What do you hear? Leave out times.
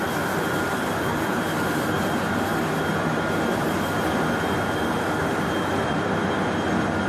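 A 3200 mm copy-paper making machine running: a loud, steady industrial din of turning rolls, cylinders and drives, with a thin steady whine above it.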